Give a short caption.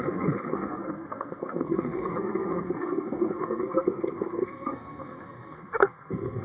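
Scuba diver breathing through a regulator underwater.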